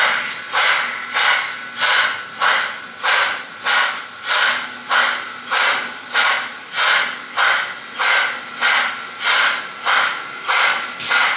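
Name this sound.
model steam locomotive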